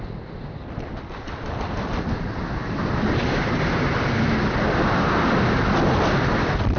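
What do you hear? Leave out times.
Wind rushing over a camera worn on a flying peregrine falcon's back.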